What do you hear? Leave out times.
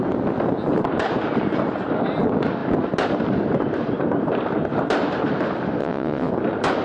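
New Year's Eve fireworks and firecrackers going off across a city.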